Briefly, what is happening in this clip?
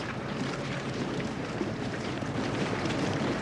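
Location sound of a crowd of men walking outdoors: a steady rumble of wind on the microphone with many irregular footfalls and rustles of heavy clothing and bags.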